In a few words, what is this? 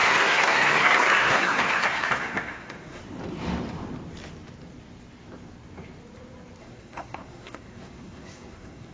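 audience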